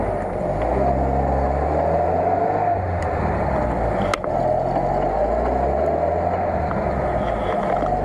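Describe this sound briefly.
UAZ-469 engine under load, revving up and dropping back several times as the vehicle crawls through deep mud.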